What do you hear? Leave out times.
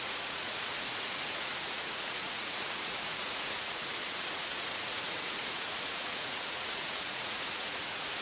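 Steady, even hiss of recording noise with no other sound.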